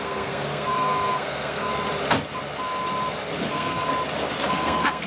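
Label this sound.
skid steer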